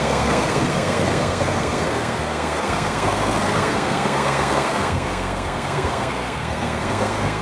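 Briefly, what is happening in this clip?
Wind buffeting the microphone over the steady rush of rough sea past a sailing catamaran's hulls.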